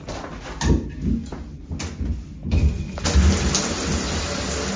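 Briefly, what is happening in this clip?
A few handling bumps and knocks.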